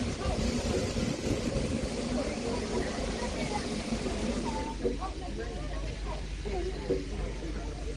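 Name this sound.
steam locomotive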